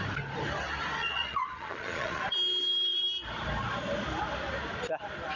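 People's voices over a steady, noisy background. A vehicle horn sounds once for under a second about two and a half seconds in.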